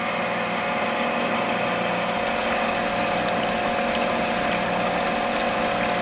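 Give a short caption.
Small electric motor running steadily with a whine, belt-driving a miniature water pump, while water pours from the pump's spout.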